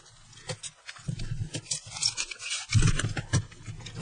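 Small plastic clicks and knocks from a mini RC car chassis and servo being handled and fitted by hand, with one sharper knock about three seconds in.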